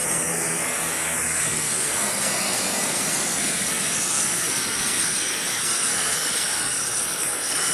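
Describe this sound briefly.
ATR-72's twin turboprop engines and propellers running as the aircraft taxis.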